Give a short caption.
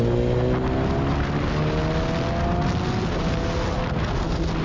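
Motorcycle being ridden at speed, with heavy wind noise on the microphone over the engine.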